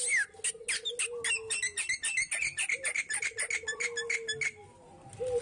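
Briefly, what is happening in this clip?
Javan myna calling loudly in breeding condition.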